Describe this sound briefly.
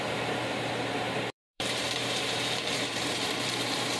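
Steady hum of a kitchen fan together with the hiss of goat meat frying in hot oil in a pot.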